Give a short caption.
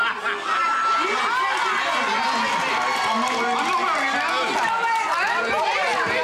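Several people talking and shouting over one another: lively, overlapping chatter at a steady level throughout.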